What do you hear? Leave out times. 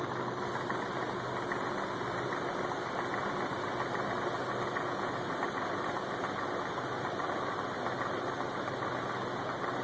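Steady machinery running with a constant hum and whir, unchanging throughout.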